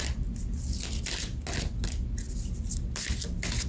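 Deck of oracle cards being shuffled by hand: a run of irregular crisp card snaps and rustles.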